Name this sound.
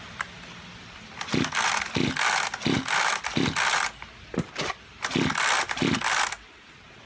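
chainsaw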